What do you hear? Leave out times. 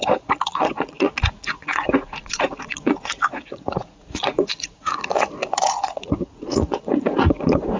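Close-miked biting and chewing of a cream puff with a crumbly golden top. The chewing is full of sharp little crackles and comes in bouts with short pauses between them.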